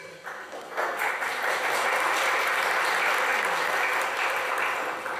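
Audience applauding: the clapping builds about half a second in, holds steady, and fades out near the end.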